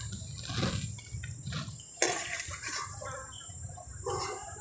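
Fried fritters sizzling in hot oil in a metal kadai as a slotted metal spoon lifts them out, with a sharp clink of the spoon against the pan about two seconds in. A steady high hiss runs underneath.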